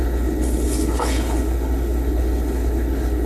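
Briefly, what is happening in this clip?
Light clicks and knocks of a metal cake server against an aluminium baking pan.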